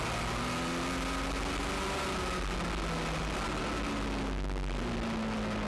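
Legend race car's Yamaha four-cylinder motorcycle engine running steadily, its pitch rising and falling gently, with a constant rush of wind and road noise.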